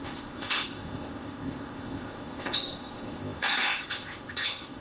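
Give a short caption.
Steel tube and small flat-bar pieces clanking against a steel welding table as they are handled and set in place.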